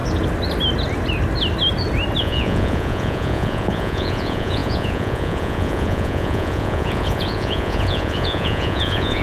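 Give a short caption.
Small birds chirping in recurring bursts of quick, high twitters over a steady low rushing background.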